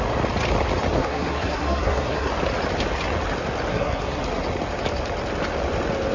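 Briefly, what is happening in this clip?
Vehicle driving along a dirt track: a steady low rumble of engine and tyres, with a few light clicks and rattles from the bumps.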